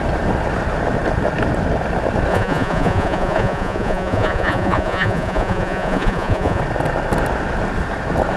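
Dogsled running over a snowy trail: the runners give a steady scraping hiss, with wind on the microphone. A few sharp clicks and creaks come around the middle.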